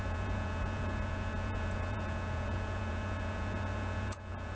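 Steady low electrical buzz of mains hum with hiss, briefly dipping about four seconds in.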